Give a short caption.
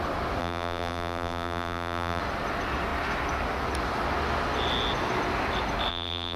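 Steady outdoor background rumble and hiss across a harbour.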